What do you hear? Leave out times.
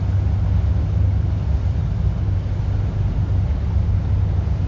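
Wind buffeting the microphone and water rushing past aboard a moving tour boat, a steady low rumble.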